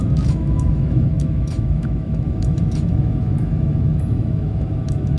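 Airliner cabin rumble as the plane rolls along the ground at the airport, a loud steady low rumble with light rattling of cabin fittings throughout.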